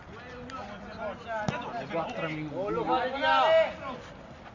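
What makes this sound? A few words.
voices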